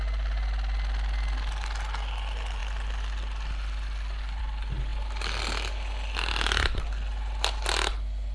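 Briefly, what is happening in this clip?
Small handheld electric face device running against the cheek, a thin whine that wavers slightly in pitch as it is moved, over a steady low hum.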